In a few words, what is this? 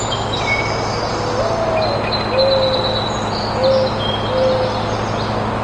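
birds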